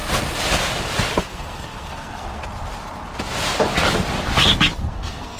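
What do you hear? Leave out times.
Irregular knocks, clatter and rustling of things being handled and moved about, a few sharper clicks among them.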